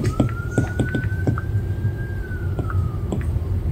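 Stylus tip tapping on a tablet's glass screen while typing on the on-screen keyboard: about a dozen faint, light taps in an uneven rhythm.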